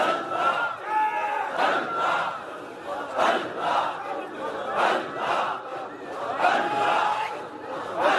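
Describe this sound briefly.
A large group of men chanting dhikr together in a loud, rhythmic, repeated pulse, carried over a public-address system.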